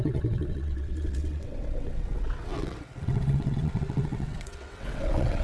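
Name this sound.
wolf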